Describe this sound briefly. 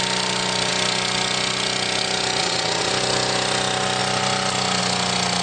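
Small Honda E40 portable generator engine running steadily at constant speed.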